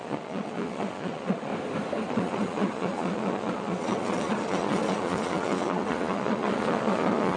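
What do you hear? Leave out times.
Narrow-gauge steam train, a Beyer Peacock 2-4-0 tank engine with vintage wooden coaches, rolling slowly past close by, its wheels clacking rapidly over rail joints and pointwork. The sound grows louder as the train comes near.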